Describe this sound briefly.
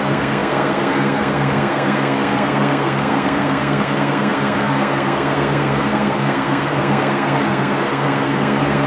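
Large Mastercraft metal-caged floor fan running steadily: an even rush of air with a low hum from the motor underneath.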